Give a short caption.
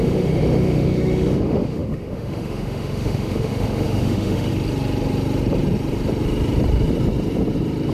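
Scooter engine running at cruising speed with heavy wind rush over the microphone while riding.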